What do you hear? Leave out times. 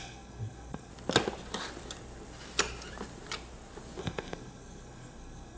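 A scatter of sharp metallic clicks and light knocks from the LGA1151 CPU socket's retention lever and load plate on an ASRock Z370 motherboard being released and opened, and from the processor being lifted out, with the board handled.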